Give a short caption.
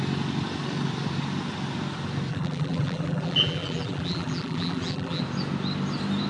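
Steady low rumble of distant traffic.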